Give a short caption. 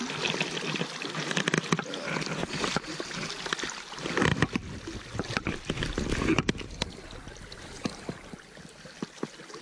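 River water splashing and sloshing as a wooden landing net is dipped and worked in the current to release a brown trout, with many short irregular splashes over the rush of the river.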